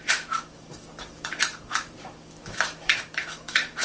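A spatula scraping butter out of a measuring cup into a stainless steel saucepan: a string of short, irregular scrapes and light taps against the cup and pan rim.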